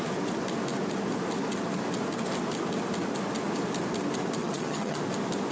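Sling psychrometer being whirled on its handle, giving a faint, even ticking of about six clicks a second.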